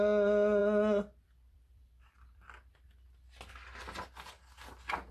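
A woman's voice holds a long, steady 'whaaaa' that cuts off about a second in. Then a picture book's page is turned, a faint paper rustle lasting about two seconds.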